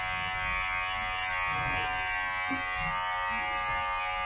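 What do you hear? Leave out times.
Electric hair clippers running with a steady, even buzz as they trim the hair around a man's ear and sideburn.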